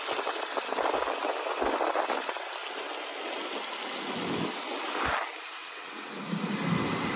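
A vehicle running along a road in traffic: a steady rushing noise with a few dull thumps.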